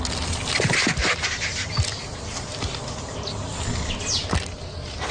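Honey badger's claws scraping and scrabbling on tree bark as it climbs the trunk, in repeated rasping bursts that are heaviest about half a second in and again near the end.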